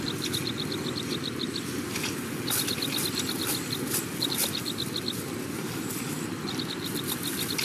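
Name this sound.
insect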